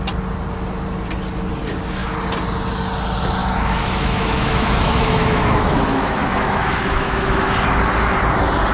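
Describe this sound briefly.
Traffic passing on a wet highway.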